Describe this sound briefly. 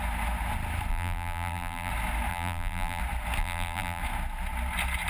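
Small aircraft's engine and propeller running steadily as the plane taxis across snow.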